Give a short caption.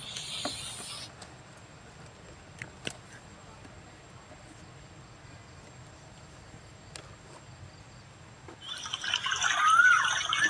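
Outdoor ambience.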